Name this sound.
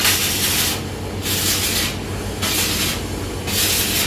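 diesel engine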